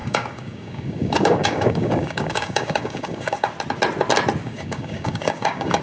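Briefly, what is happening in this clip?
Irregular metallic clicks and small knocks of a screwdriver tightening the screw on the metal strap that holds a new dual run capacitor inside an AC condenser unit's control panel.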